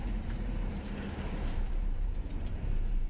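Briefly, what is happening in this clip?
Truck's diesel engine running steadily, heard from inside the cab as it drives along.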